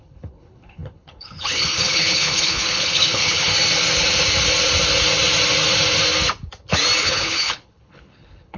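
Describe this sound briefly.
Cordless DeWalt drill spinning a pocket-hole bit into wood through a pocket-hole jig, drilling down to the bit's depth stop. A brief burst comes first.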